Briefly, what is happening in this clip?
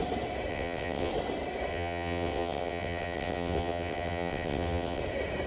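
Tank cars of a freight oil train rolling past, steel wheels rumbling and clacking steadily over the rails.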